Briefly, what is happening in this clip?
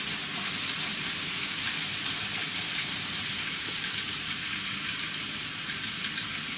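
N-scale model trains running through a fiddle yard: a steady rolling hiss of small wheels on the track over a faint motor hum.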